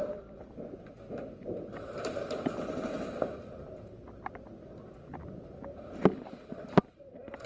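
Footsteps and gear rustle of an airsoft player moving through an indoor arena, with scattered small clicks and two sharp cracks about three quarters of a second apart near the end.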